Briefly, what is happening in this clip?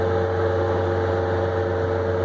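Skid-steer loader engine running steadily at an even speed, heard close from the operator's seat, with a steady low hum and a few held higher tones over it.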